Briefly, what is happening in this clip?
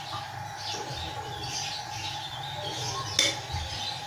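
Paratha dough sizzling and crackling on a hot iron tawa.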